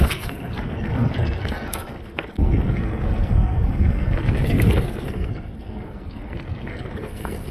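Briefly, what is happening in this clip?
Mountain bike rolling fast down a dirt trail: wind rushing over the camera microphone and tyres on dirt, with sharp knocks and rattles from the bike over bumps.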